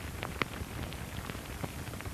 Glasson Moss, Cumbria, UK - Sphagnum Moss
Hydrophones in Sphagnum Moss
Glasson Moss Nature Reserve
24 April 2013, ~15:00